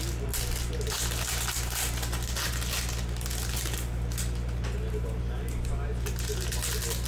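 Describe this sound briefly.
Foil wrapper of a trading-card pack crinkling in spells as it is pulled open and handled, over a steady low hum.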